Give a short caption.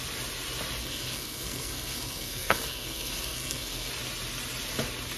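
Shrimp and bell peppers sizzling steadily in butter in a skillet, with a few sharp clicks.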